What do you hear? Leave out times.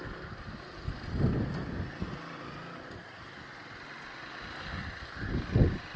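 Motorcycle engine running at low road speed.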